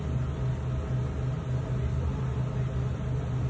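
Tour boat's engine running steadily while the boat is under way, a constant low drone.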